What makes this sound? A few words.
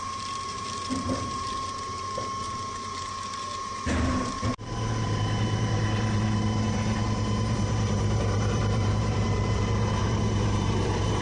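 machine hum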